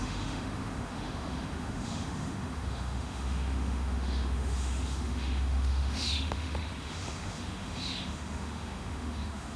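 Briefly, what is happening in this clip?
Small birds chirping, many short high calls coming irregularly throughout, over a low steady rumble.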